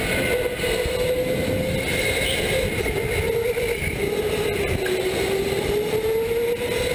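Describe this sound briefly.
Electric go-kart motor whining from on board the kart, its pitch rising and falling as the kart speeds up and slows through the corners, over steady tyre and wind noise.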